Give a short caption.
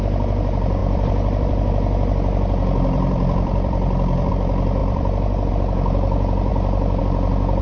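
Diesel engines of a JCB backhoe loader and a Powertrac Euro 439 tractor running steadily at idle while the loader works.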